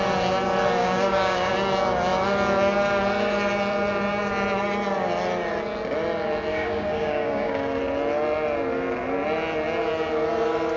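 Racing outboard motors running at speed on the water, several engine notes overlapping, some held steady and others wavering up and down in pitch.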